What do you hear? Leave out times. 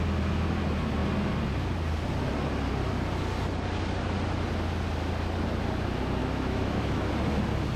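Can-Am Renegade 1000 ATV's V-twin engine running steadily with a low drone while riding, with a rushing noise over it.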